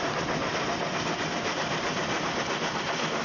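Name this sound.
steam locomotive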